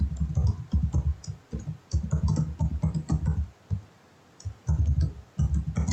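Computer keyboard being typed on, faint quick runs of keystrokes in three spells with short pauses between them.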